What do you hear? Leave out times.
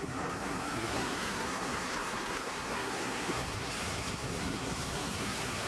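Rough sea surf breaking and washing up the sand in a steady rush, with wind buffeting the microphone, heaviest in the first moment.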